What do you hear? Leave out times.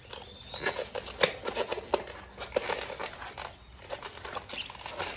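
A rubber inner tube and fat-bike tire being worked into the rim by hand: irregular rubbing, scuffing and light knocks of rubber on rubber and rim.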